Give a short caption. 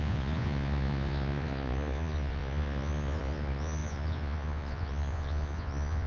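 Outdoor city ambience: a steady low rumble of distant road traffic.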